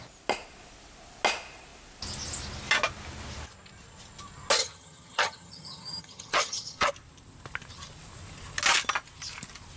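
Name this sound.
bamboo hammering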